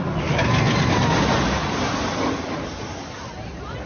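StormRunner steel roller coaster train running along the track overhead: a rumble that swells about a second in and fades away.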